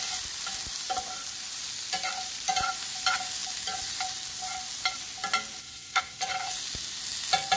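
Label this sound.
frying pan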